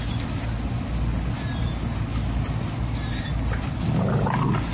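Steady low outdoor background with a few faint, short high chirps. About four seconds in comes a brief, louder animal vocalisation.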